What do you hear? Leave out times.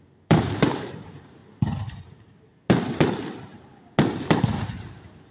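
A 36-shot 2.5-inch double-break firework cake firing shell after shell.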